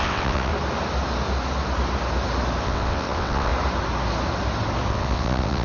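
Steady rushing noise with a strong, unsteady low rumble, the sound of air and handling buffeting a phone microphone as its holder walks.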